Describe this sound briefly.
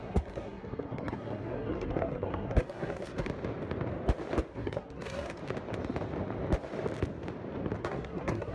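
Many fireworks going off at once across a city: a continuous crackle of bangs and pops.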